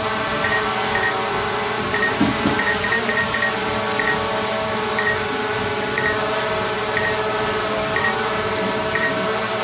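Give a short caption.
Small quadcopter drone's propellers running with a steady, even hum.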